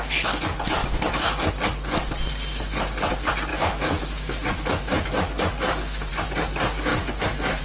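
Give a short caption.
Kitchen knife chopping and shaving a block of palm sugar on a plastic cutting board.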